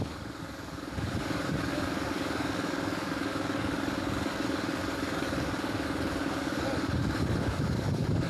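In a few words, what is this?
truck engine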